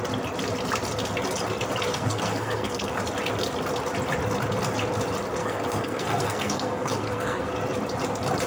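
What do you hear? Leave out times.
Water running from a kitchen tap.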